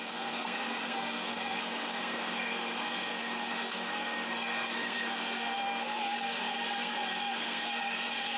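Bagless upright vacuum cleaner running on carpet: a steady motor whine with fixed tones, growing a little louder in the second half as it comes closer. A single sharp click sounds about three and a half seconds in.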